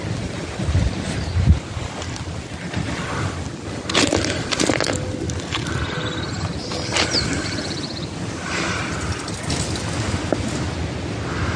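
Stones and gravel knocking and crunching in a few scattered sharp clicks, with a short cluster of them about halfway through.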